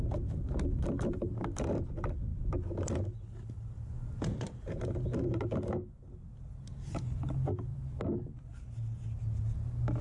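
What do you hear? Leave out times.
Tin snips cutting a white plastic line-set cover channel: spells of sharp snaps and crunches as the blades bite through the plastic, with the plastic pieces clattering as they are handled.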